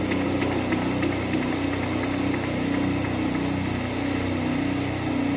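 A pair of maracas shaken in a fast, even rhythm, about seven rattles a second, over a steady low drone.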